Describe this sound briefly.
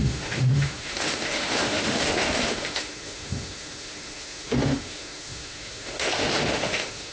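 Battered vegetable and shrimp fritters (okoy) shallow-frying in hot oil in a frying pan, sizzling steadily with irregular crackles and spatters.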